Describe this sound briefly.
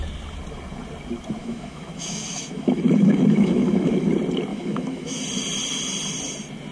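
Scuba diver breathing through a regulator underwater: two short hisses of inhaled air and three spells of bubbling rumble from exhaled bubbles, in a slow, even breathing rhythm.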